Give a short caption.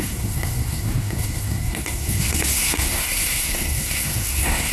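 Low outdoor rumble with scattered clicks and light scrapes of a metal spatula and tongs on a wire grill grate as fish fillets are turned over a wood fire.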